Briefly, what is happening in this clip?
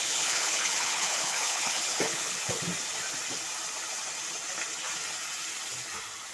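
Raw mutton pieces hitting hot oil and spice paste in a wok, sizzling.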